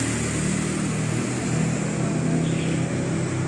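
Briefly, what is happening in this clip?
Motor vehicle engine noise.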